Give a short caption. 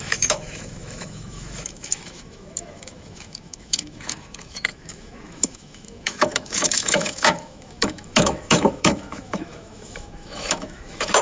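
Metal tools and steel clutch parts clinking and tapping as a motorcycle clutch is taken apart.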